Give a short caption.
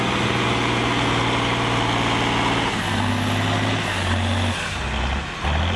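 Diesel engine of an older Fendt tractor running hard under full load while it drags the pulling sled, a steady heavy note.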